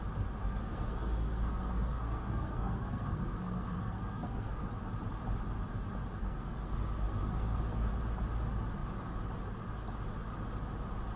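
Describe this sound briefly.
Car driving at a steady speed, heard inside the cabin: a constant low rumble of engine and road noise with a steady engine hum.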